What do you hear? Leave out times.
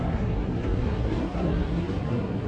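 Strong wind buffeting the microphone in a steady low rumble, with surf breaking on the beach behind it.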